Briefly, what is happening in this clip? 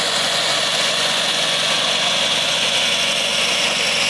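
A small diesel locomotive running as it approaches with its passenger carriages, its engine note growing gradually louder.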